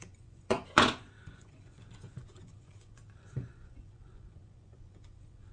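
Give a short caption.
Needle-nose pliers and hands working a can-type electrolytic capacitor loose on a radio's metal chassis.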